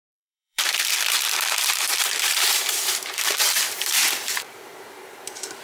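Thin plastic food packaging crinkling as it is handled, starting abruptly about a second in and stopping near five seconds in, followed by a few faint clicks.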